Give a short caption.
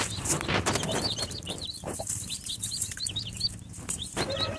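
Newly hatched chicks peeping in many short high cheeps around a broody hen.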